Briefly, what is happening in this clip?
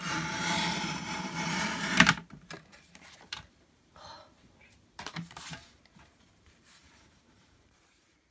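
Sliding rail paper trimmer cutting paper: the cutter head is drawn along the rail in two long strokes.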